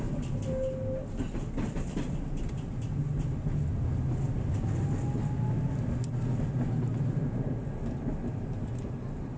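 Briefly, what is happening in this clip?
Tatra T3SU tram running along the track, heard from inside the car: a steady low rumble of wheels and motors.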